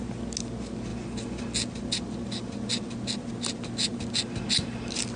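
Small Swiss Army knife scissors snipping repeatedly at nylon paracord: one click about half a second in, then a quick run of small snips and clicks. The blades are dull and struggle to cut through the cord.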